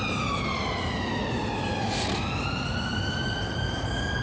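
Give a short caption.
A faint emergency-vehicle siren wailing.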